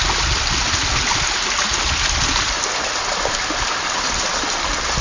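A steady rushing noise with a low rumble, cutting in abruptly shortly after the start.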